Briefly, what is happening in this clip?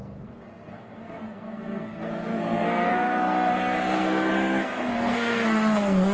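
Competition cars on a hillclimb run accelerating hard past, one after another, with abrupt cuts between them.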